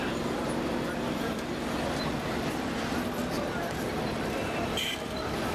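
Street noise at a busy intersection: motor traffic going by, with voices of passers-by mixed in, a steady loud din.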